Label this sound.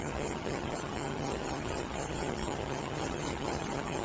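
pencil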